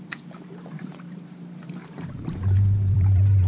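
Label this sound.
trolling motor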